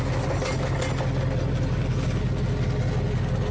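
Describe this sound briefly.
Old pickup truck engine idling steadily, heard from under the truck at the exhaust, which runs through a rattly old muffler that is due for replacement.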